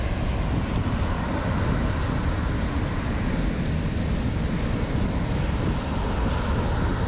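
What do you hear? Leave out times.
Surf breaking offshore and washing up a sandy beach in a continuous, steady rush, with wind buffeting the microphone and adding a deep rumble.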